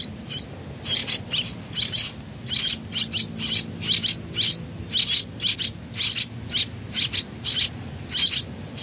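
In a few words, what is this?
nestling bird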